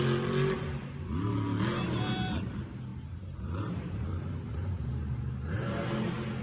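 Monster truck engine revving up and down several times over a steady rumble, easing off for a moment about two and a half seconds in.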